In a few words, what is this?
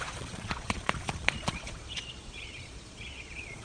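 water splashing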